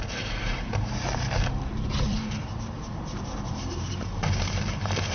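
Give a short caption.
Dry chalky blocks coloured with iron oxide pigment being crushed: steady crumbling and crackling with scraping, broken by three sharper cracks.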